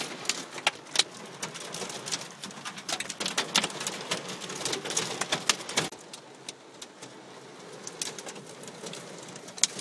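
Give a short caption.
Hailstones hitting a car's roof and windscreen, heard from inside the cabin.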